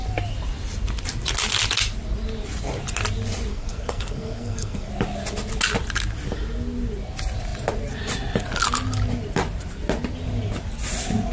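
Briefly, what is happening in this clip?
Small plastic candy tub being handled and its flip-top lid opened.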